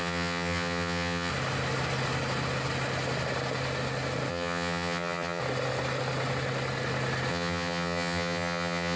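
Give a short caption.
Truck-mounted Pezzolato wood chipper running steadily under load as branches are fed in, making a continuous heavy machine drone with a deep steady hum and a rushing noise over it.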